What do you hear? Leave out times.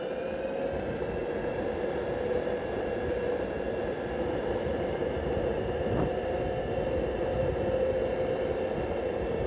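Boosted Mini X electric skateboard riding at speed.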